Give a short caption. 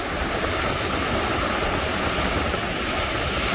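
Ocean surf breaking and washing up a sandy beach: a continuous rush of water that swells and eases with the waves.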